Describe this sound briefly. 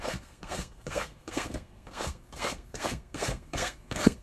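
Trading card boxes and foil packs being handled and opened by hand: a busy run of small clicks, rustling and wrapper crinkling.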